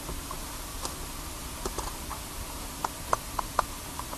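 Small scattered clicks and taps of an instrument gauge's meter movement and housing being handled and fitted together by hand, with a few sharper clicks a little past three seconds in, over a steady hiss.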